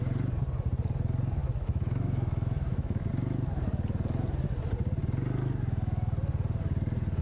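CF Moto 500 ATV's single-cylinder engine running close by under way, its rapid firing pulses giving a low rumble, with the engine speed rising and falling a couple of times.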